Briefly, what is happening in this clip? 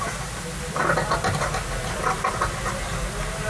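Tailor's scissors cutting through thin blouse fabric.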